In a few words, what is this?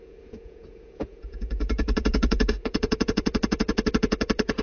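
heat gun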